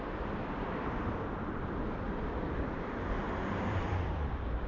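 Steady rush of wind on the microphone and street traffic while moving along a city cycle path, with a vehicle going by about four seconds in.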